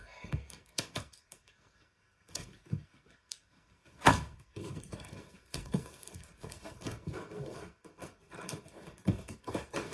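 Large cardboard box being handled and opened by hand: irregular taps and knocks on the cardboard with scraping and rustling of the packaging, and one loud knock about four seconds in.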